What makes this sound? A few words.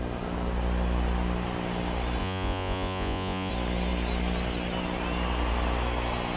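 mains hum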